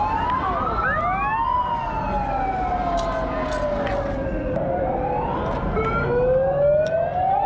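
A siren wails. Its pitch climbs over about two seconds and then sinks slowly over about four, and the cycle comes round twice. A second siren's glide crosses it near the start.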